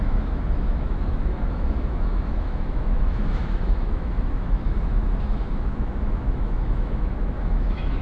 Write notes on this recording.
At the station platform, The train arrives, Walk into the car